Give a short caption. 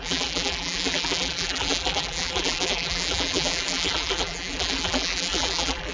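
Passenger train coaches running past close by, steel wheels clattering over the rail joints in a fast clickety-clack.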